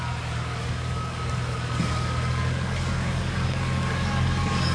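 Steady low hum of a running motor or engine, growing slightly louder.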